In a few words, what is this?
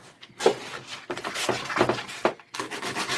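hand sanding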